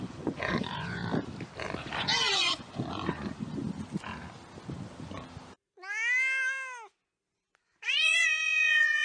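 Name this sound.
farm animals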